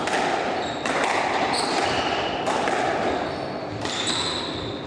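Squash rally: a handful of sharp smacks as the ball is struck by rackets and hits the court walls, with shoes squeaking on the wooden court floor.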